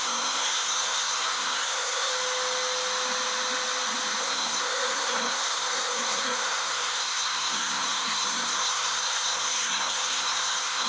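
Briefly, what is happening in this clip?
CNC router spindle running at steady speed while its 1/4-inch V-bit engraves lettering into aluminium sheet: a constant high-speed whine over a steady hiss of cutting.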